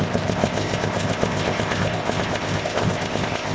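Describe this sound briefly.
1965 Harley-Davidson Panhead 74 cubic inch V-twin running at idle just after its rebuild, with a steady fast ticking from the valve train. The owner puts the ticking down to one hydraulic lifter making a lot of noise.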